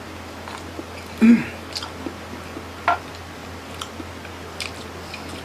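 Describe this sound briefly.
Close-up chewing of baked sushi wrapped in roasted seaweed, with small wet smacks and clicks of the mouth. A short hummed sound.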